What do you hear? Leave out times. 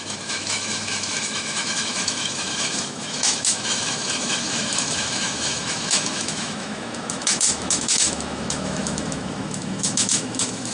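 Wood fire crackling under a long-handled pan of roasting chestnuts, with scattered sharp clicks and pops over a faint steady hiss.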